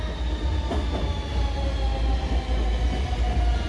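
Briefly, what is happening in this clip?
R160 New York City subway train approaching through the tunnel and pulling into the station, its low rumble growing steadily louder. High whines slowly fall in pitch as it comes in.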